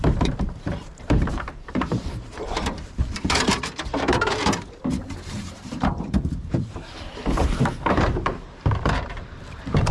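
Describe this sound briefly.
Small boat out on the water: irregular knocks and thuds with a low rumble of wind on the microphone.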